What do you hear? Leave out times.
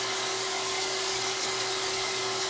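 DeWalt compact router on a LowRider CNC running a steady high-pitched whine while it cuts into a sheet and the gantry carries it along the table.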